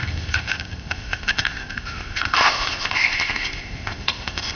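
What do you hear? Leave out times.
Plastic cover of a laser printer's scanner unit being fitted and clipped on by hand.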